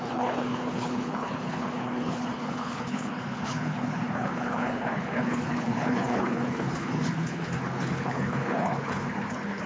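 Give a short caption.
Dogs vocalising as they play together.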